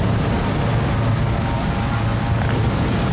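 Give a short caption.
A steady engine drone under a constant rushing noise, without a break.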